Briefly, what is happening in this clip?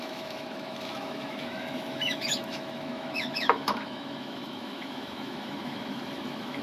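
Small electric fan in a homemade bird-seed winnowing box running with a steady hum while seed is poured through its funnel.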